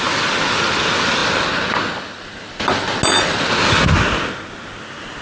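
A spoon clinking a few times against a small glass bowl as dried spices are tapped into a pot, over the steady hiss of chicken pieces and onions frying in the pot.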